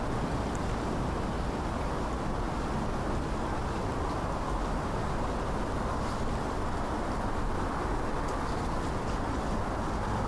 Late evening recording at Birchen Copse, Woodcote. The bleats of sheep from a nearby farm, owls some way off, the creaking of trees and rustling movements of small animals in the bushes close-by, heard over a shifting drone of cars on the nearby A4074, trains on the Reading-Oxford mainline and planes passing high overhead. Recorded using a spaced pair of Sennheiser 8020s at 3m height on an SD788T.